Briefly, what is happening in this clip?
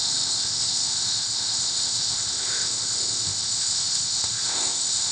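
Steady, high-pitched chorus of night insects.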